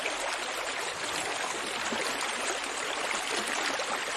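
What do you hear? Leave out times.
Steady rushing water, like a flowing stream, with slight swells and no break.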